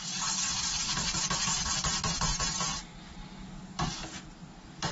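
Wooden stir stick scraping around the inside of a metal paint can, faint and steady for about three seconds as automotive paint is mixed, then a single knock about four seconds in.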